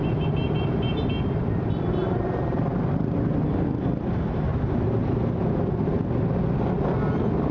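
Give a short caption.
Motorcycle engines running steadily at low speed as a group of riders moves off together, with voices in the background.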